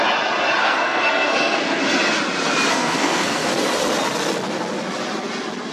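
Jet2 Boeing 737's twin CFM56 turbofan engines at takeoff thrust as it climbs out overhead: a loud, steady jet roar with a high whine that fades about two and a half seconds in. The roar eases off slightly near the end as the plane moves away.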